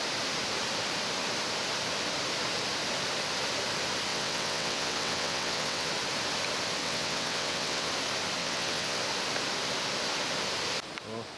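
Jukankoski (Belye Mosty) waterfall: a steady, loud rush of water falling over the rock cascade. It cuts off suddenly near the end.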